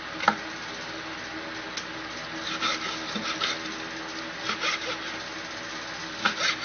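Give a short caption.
Kitchen knife cutting raw chicken thigh on a plastic cutting board.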